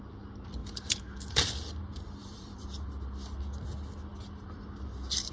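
Australian one-dollar coins clinking against each other as they are handled, a few short metallic clinks with the sharpest about one and a half seconds in and another cluster near the end, over a steady low hum.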